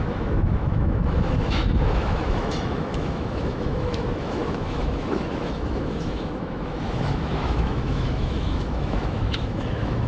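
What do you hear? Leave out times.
Boots and hands knocking and clanking now and then on the steel ladder rungs of a tower crane's lattice mast during a climb down, over a steady low rumble.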